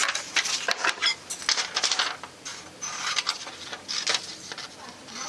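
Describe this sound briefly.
Sheets of paper being handled, lifted and laid down on a table: crisp rustling and crinkling with sharp little clicks and taps that come in stretches.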